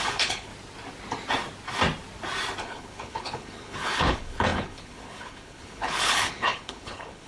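Steel nuts on a linear rail clicking and scraping as they are slid into the slot of an aluminium extrusion: a handful of separate metal clicks with two short sliding scrapes.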